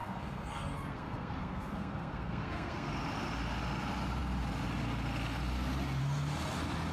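City street traffic: a steady wash of road noise with a low diesel engine rumble from a bus and passing trucks that grows louder from about halfway through.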